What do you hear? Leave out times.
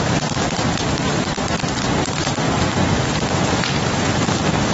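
Fireplace fire crackling faintly, with irregular small snaps and pops over a low steady hiss.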